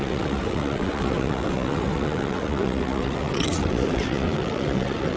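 Ocean surf breaking and washing up the beach: a steady, loud rushing noise, deepest in the low end, with a brief hiss a little past the middle.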